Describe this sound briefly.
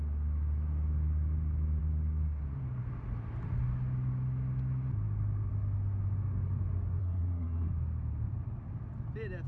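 Honda Accord engine heard from inside the cabin, accelerating through the gears.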